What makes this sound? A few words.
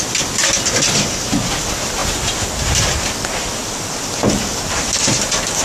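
footsteps in snow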